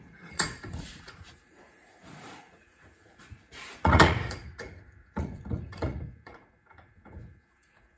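Heavy steel hydraulic cylinder handled and set into a bench vise: one loud metallic clunk about four seconds in, then a quick run of lighter knocks and clatters as it is clamped, with a few smaller knocks before and after.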